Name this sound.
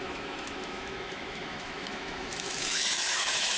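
frying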